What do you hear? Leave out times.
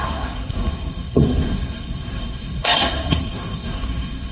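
Metal altar vessels clinking and knocking as they are handled on the altar during the cleansing of the vessels after communion.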